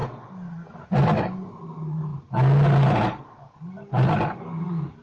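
Male lion roaring out of view: a series of deep, loud grunting roars about every one and a half seconds, so loud that they overload and distort the microphone.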